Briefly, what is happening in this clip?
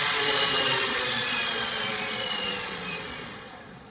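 Twin electric motors and propellers of a Freewing OV-10 Bronco RC model winding down after landing, their hum falling steadily in pitch.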